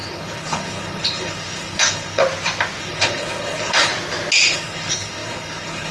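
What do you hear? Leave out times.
Irregular metallic clicks and clinks of an Allen key tightening the nuts and bolts that hold an RCF LF18X400 18-inch woofer into a plywood cabinet.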